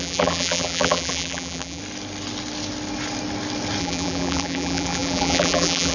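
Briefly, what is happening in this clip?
Two crusted tuna steaks sizzling as they sear in hot oil in a frying pan. The crust is pistachio, black sesame and pine nuts. There is a steady hiss with scattered crackles and pops of spattering oil.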